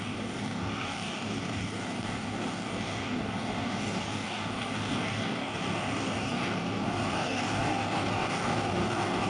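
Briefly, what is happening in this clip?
New Holland combine harvester with a swath pickup header, running as it lifts and threshes a borage swath.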